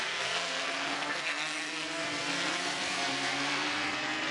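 Racing motorcycle engines running hard on the circuit, a steady, unbroken engine note with more than one engine line overlapping.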